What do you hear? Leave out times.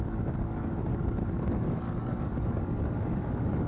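Motorcycle at highway speed, about 100 km/h and slowly gaining, its engine hum rising gently in pitch under a heavy rush of wind on the microphone.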